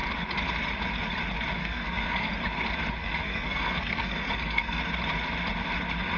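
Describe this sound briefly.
Nissan VQ35 3.5-litre V6 engine of a Chenowth off-road race buggy running steadily and loudly while the buggy is raced along a dirt track, picked up by a camera mounted on the buggy.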